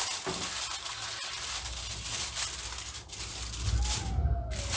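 Aluminium foil crinkling and rustling as hands press and fold it down over the rim of a tray.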